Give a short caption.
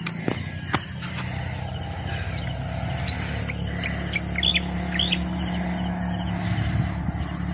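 Outdoor dawn ambience of insects.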